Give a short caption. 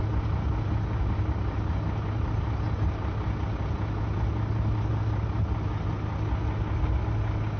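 Parked fire engine idling: a steady low engine rumble with no change in pace.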